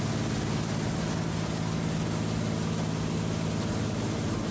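Jet boat's engine running steadily under way, a constant low drone with a steady rushing noise over it.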